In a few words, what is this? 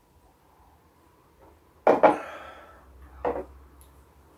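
glass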